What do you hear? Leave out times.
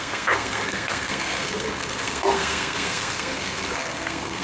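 Steel spoon scooping and scraping cooked sprouts in a steel kadai and transferring them to a bowl, with a few sharp clinks of the spoon against the pan.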